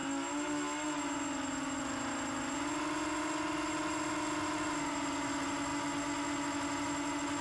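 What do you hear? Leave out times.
FPV quadcopter's brushless motors and propellers whining as heard from the onboard camera.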